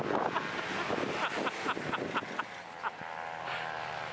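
Hummer H1's engine working hard as the truck circles through soft sand, with a run of short sharp high blips about one to two seconds in.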